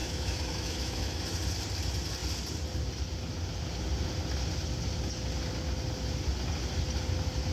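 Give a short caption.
Ballast-sweeping track machine at work: its engine runs while the sweeping unit under the front clears leftover ballast stones off the rails, making a steady, loud mechanical din.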